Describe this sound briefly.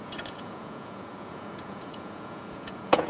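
Aluminium 2020 extrusion lengths and their bolts clinking and knocking as they are handled and fitted together into a frame corner, in scattered sharp clicks with a few louder knocks spread through.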